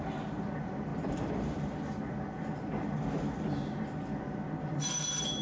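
Tarumi Railway Haimo 330-700 diesel railcar running, heard from inside the car: a steady rumble with a few wheel knocks over rail joints. Near the end comes a brief hiss with high ringing tones.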